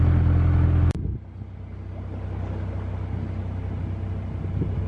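Narrowboat's diesel engine running steadily under way, a low hum heard from on board. About a second in it breaks off sharply and a quieter engine hum takes over, slowly growing louder.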